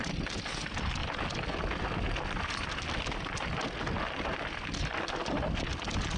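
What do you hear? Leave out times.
Mountain bike rolling down loose, rocky singletrack: a continuous crackle and clatter of knobby tyres and the bike over small stones, with a low wind rumble on the camera microphone.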